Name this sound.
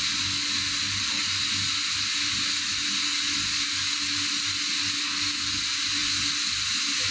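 background noise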